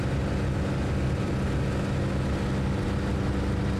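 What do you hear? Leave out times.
Steady drone of a minibus engine and road noise heard from inside the cabin while driving.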